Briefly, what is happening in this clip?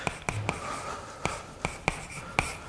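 Chalk writing on a blackboard.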